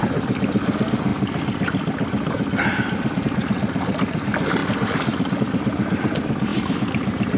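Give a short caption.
Outboard motor running steadily at low trolling speed, a fast, even throb, with water sloshing at the stern.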